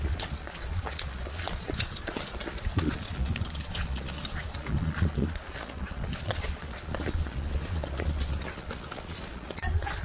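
The small plastic wheels of a child's three-wheeled kick scooter rattling over brick paving, with irregular sharp clicks and footsteps on the pavers over a low rumble.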